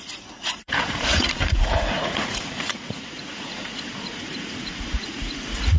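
Hands handling a bamboo stick and dry leaf litter while setting a bird snare in the ground: rustling and small clicks and snaps, with a low thump near the end.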